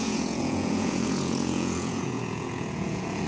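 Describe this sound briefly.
Several quarter midget race cars' small single-cylinder Briggs & Stratton Animal engines running at racing speed together, a steady buzzing drone that swells and eases as the cars circle the dirt oval.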